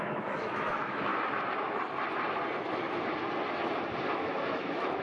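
Several BAE Hawk T1 jets flying in formation, their Adour turbofan engines making a steady, loud jet noise.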